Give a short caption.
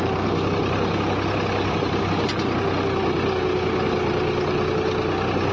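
Farm tractor's diesel engine running steadily under way, heard from the driver's seat, with a steady whine over the engine noise.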